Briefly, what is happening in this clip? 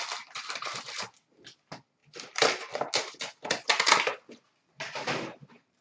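Foil wrappers of Upper Deck Artifacts hockey card packs being torn open and crinkled by hand, with cards rustling as they are pulled out.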